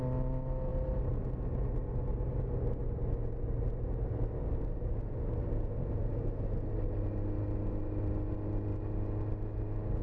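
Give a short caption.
A 1984 Suzuki GSX-R400's inline-four engine running steadily while riding.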